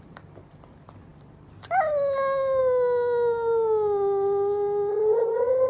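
A cat's long, drawn-out yowl that starts suddenly about one and a half seconds in. It holds one steady pitch for several seconds, sagging a little in the middle and rising again.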